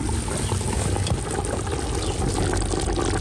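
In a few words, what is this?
water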